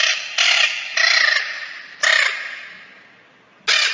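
A bird's harsh, caw-like calls: four in about two seconds, the last trailing away slowly, then another right at the end.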